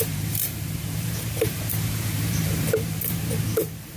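Knife blade striking and splitting a thin green bamboo stick into slats: a handful of sharp cracks at irregular intervals, the loudest three spread through the second half. A steady low hum runs underneath and fades out near the end.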